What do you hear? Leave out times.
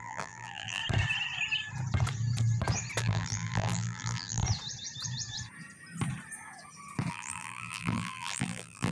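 Basketball bouncing on a concrete court and hitting the hoop, in sharp, irregular hits, with birds calling in the background.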